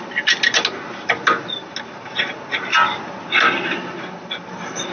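Light metallic clicks and taps, a dozen or so at irregular intervals, as a front brake caliper is set back over new pads and its guide bolts are lined up by hand.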